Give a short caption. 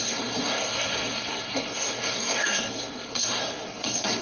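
Metal spatula scraping and knocking against a kadai again and again as spiced mutton is stirred and turned, with a low sizzle underneath. The meat is being kosha'd, fried down in its masala until the oil separates.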